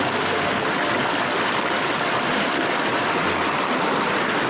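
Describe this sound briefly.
A small rocky creek running over stones and a low cascade: a steady rush of water.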